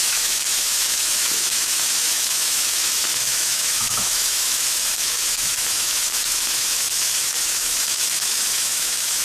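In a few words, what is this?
sizzling meat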